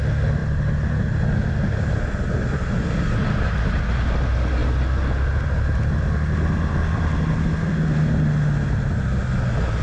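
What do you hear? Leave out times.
Motorcycle engine running at speed along a winding road.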